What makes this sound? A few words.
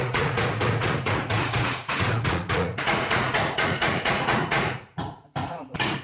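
body hammer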